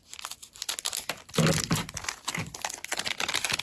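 Foil booster-pack wrapper crinkling as it is handled and torn open: a run of small crackles, with a louder crinkle about one and a half seconds in.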